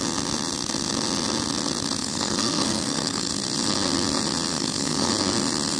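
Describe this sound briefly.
Miller-Matic 185 MIG welder arc burning on mild steel, a constant buzzing sizzle with no breaks. The even, unbroken sound is the one that shows the wire feed speed set close to right, with no stumbling or sputtering.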